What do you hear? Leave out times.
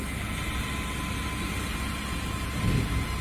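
40 W blue diode laser engraver running while it engraves stainless steel: a steady whir from the laser head's cooling fan, with a high, even whine from its drive motors.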